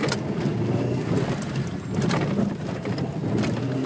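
Turbocharged Toyota Corolla four-cylinder engine running, heard from inside the cabin, with several sharp knocks and clatters as the car goes over rough dirt track.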